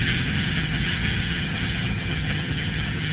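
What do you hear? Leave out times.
Cruiser motorcycle engine running with wind rushing over the handlebar-mounted microphone while riding.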